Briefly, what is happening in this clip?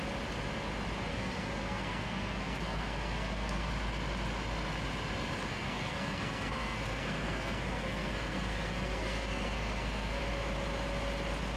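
Steady city traffic noise: a constant low rumble with an even hiss over it, with no distinct events standing out.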